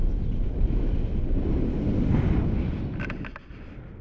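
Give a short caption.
Wind rushing over an action camera's microphone on a selfie stick in flight under a tandem paraglider.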